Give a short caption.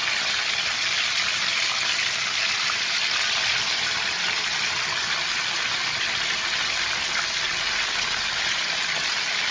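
Chicken pieces sizzling as they fry in hot oil in a pan.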